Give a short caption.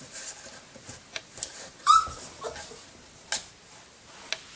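Four-week-old puppies play-fighting: small yelps, whines and growly sounds with scuffling and light knocks.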